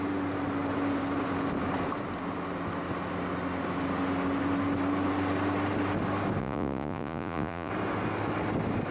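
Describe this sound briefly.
A motor vehicle driving along a road: a steady engine hum that wavers slightly in pitch, over a constant rush of road noise.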